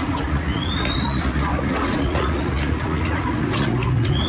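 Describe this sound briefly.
A person eating from a metal plate: chewing with light clicks and taps.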